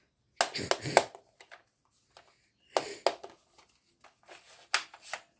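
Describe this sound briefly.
Plastic toys clattering and being handled.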